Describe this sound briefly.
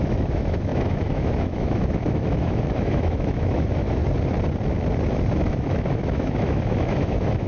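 1985 Harley-Davidson Sportster 1000 Ironhead's air-cooled V-twin running steadily at road speed, under heavy wind noise on the microphone.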